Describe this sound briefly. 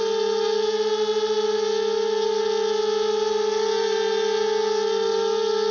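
The four rcx 1804-2400 brushless motors and propellers of a Hobbyking FPV250 quadcopter whining steadily in flight, heard close up from the onboard camera, the pitch wavering slightly as the throttle is adjusted.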